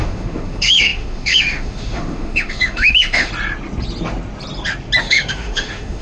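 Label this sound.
lovebird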